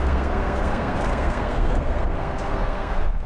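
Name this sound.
electric locomotive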